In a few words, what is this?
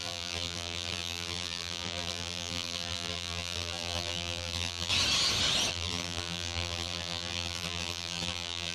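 birds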